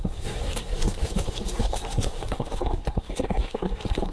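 Running footsteps on frozen ground and snow: a rapid, irregular patter of footfalls.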